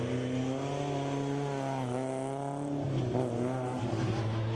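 BMW M3 rally car's four-cylinder engine revving hard as it is driven through a corner. Its pitch dips about two seconds in, then climbs again.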